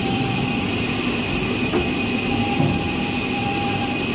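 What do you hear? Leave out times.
Large vertical band saw cutting a block of timber: a steady high whine over an even hiss.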